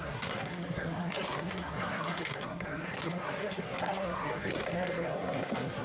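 Ballfield ambience: scattered sharp clicks and knocks at irregular intervals, with faint voices in the background over a steady low hum.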